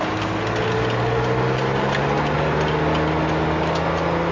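Suzuki Jimny's engine running under light throttle, heard from inside the cabin, its note rising slightly and holding steady, with road noise underneath.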